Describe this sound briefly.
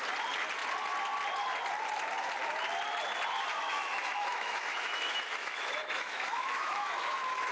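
Theatre audience applauding steadily.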